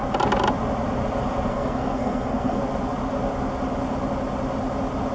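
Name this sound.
diesel locomotive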